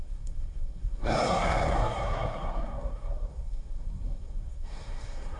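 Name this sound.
breathing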